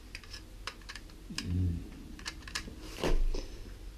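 Plastic bubble wrap and packing crinkling and crackling in irregular clicks as it is handled, with a sharper click about three seconds in.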